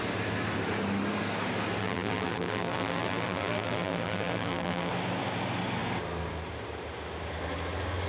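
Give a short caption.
Diesel engines of heavy road-building machines, a Caterpillar motor grader and compaction rollers, running steadily under work. The engine sound changes abruptly several times.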